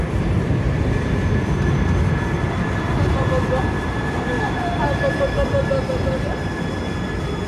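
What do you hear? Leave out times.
Busy city-street ambience with a tram running nearby.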